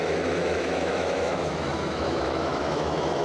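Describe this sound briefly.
Four speedway bikes, each a 500cc single-cylinder methanol-burning engine, racing a heat.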